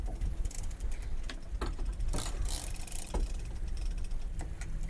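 Small boat's outboard engine idling, a steady low rumble, with scattered clicks and knocks of fishing tackle and gear being handled.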